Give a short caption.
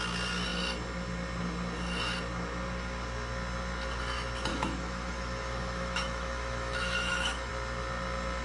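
Power grinder running steadily, with bursts of harsh grinding each time the hook of a wire retaining ring is pressed against it.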